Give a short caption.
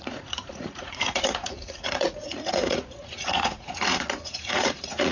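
Close-miked crunching of ice cubes being bitten and chewed: a dense run of sharp cracks and crunches, one after another, with a few louder bites.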